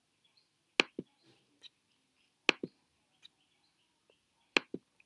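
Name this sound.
mouse click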